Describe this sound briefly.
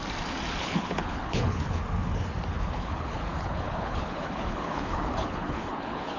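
Wind rumbling and buffeting on a body-worn camera's microphone, with a few light knocks as gloved hands and shoes grip the steel plates of the sculpture.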